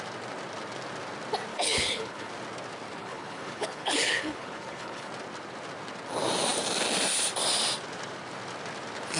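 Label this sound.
sneeze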